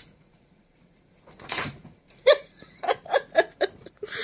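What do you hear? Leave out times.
A person laughing: breathy exhales.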